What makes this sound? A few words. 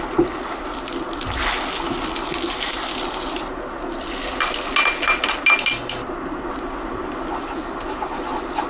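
frying pan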